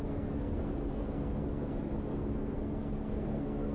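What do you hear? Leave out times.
Bajaj Pulsar N250's single-cylinder engine running at a steady highway cruise, its even drone mixed with wind and road noise at the rider's helmet.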